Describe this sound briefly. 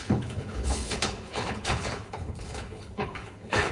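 A 110 mm plastic soil pipe being pushed down into the rubber ring-seal socket of a push-fit fitting: a few faint scrapes and knocks of plastic on plastic.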